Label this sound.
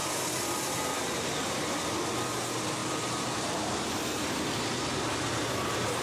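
freight train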